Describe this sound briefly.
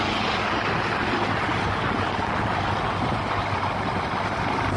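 Road and wind noise from a moving vehicle carrying the recording.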